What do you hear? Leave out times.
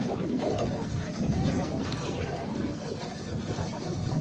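Heavy rain and rushing flood water heard from inside a car, over the steady running of a vehicle engine. Loudest in the first moment, as a motor scooter splashes past through the flood.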